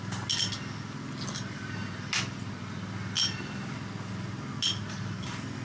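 A handful of short, sharp clicks and clinks spread over a few seconds, from small hard food items and a china plate being handled by hand, over a low steady hum.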